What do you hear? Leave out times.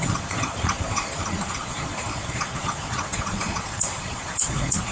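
Sharp clicks at a computer desk in quick runs of two to four, with faint irregular ticking between the runs.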